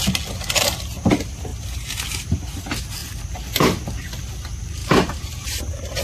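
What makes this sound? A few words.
plastic tricycle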